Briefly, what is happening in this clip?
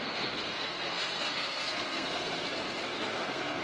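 Twin turbofan engines of a Boeing 777 airliner on final approach, a steady jet rumble that grows gradually louder as it descends toward the runway.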